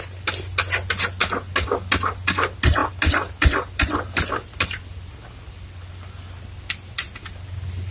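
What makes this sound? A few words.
cat claws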